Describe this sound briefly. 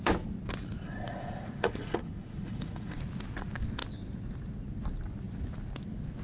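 Knocks and light clatter of coffee-making gear being set down on a camp table.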